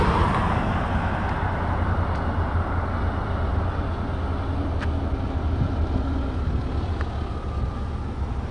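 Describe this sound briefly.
A light single-engine propeller airplane flying over.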